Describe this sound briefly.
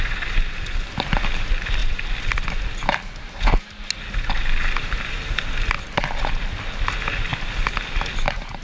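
Mountain bike riding down a dirt trail, heard close up: tyres crunching over gravel and roots, the chain and frame rattling with frequent sharp knocks. Under it runs a steady wind rumble on the microphone.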